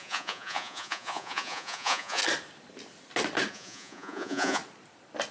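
Hands handling small plastic gift items and a hinged plastic storage case: a string of light clicks, taps and rustles, with a few sharper knocks about a third and two thirds of the way in.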